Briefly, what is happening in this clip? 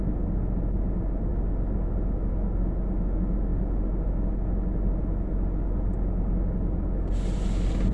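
Steady low rumble and hum with no swells or claps, and a few faint clicks.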